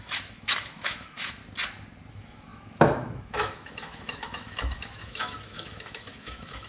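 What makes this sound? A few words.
pepper mill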